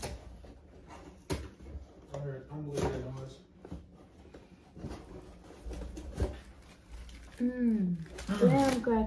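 A cardboard graham cracker box and its wrapper being opened and handled, with scattered crinkles and clicks. Near the end a dog whines a few times, each whine rising and falling in pitch.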